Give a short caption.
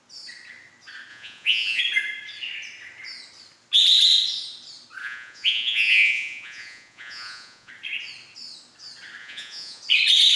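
Caged red-whiskered bulbul singing.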